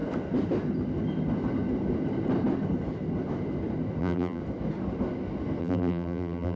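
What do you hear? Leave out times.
Inside a JR East 701 series electric train pulling out of a station and picking up speed.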